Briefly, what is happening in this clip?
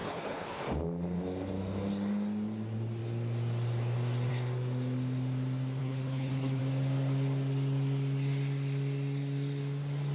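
Airbus A321 jet engine spooling up during start.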